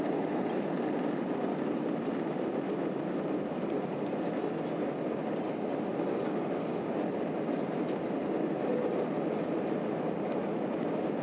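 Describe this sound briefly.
Airbus A320's jet engines at takeoff thrust, heard inside the cabin over the wing, with the rumble of the takeoff roll: a steady, even noise that carries on unchanged as the aircraft lifts off.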